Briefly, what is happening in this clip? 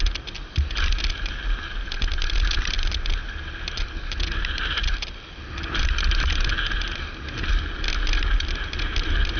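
Mountain bike riding fast down a dirt jump line, heard from a camera mounted on its handlebars: tyres on packed dirt, the bike rattling, and a high buzz that comes and goes in stretches. Wind on the microphone gives repeated low rumbling surges, with scattered sharp knocks from the bumps.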